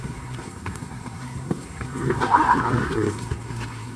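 Young horse's hoofbeats on the dirt of a round pen as it moves on a lunge line, with a wavering whinny lasting about a second, a little over two seconds in.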